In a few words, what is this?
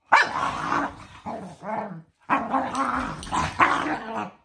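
dog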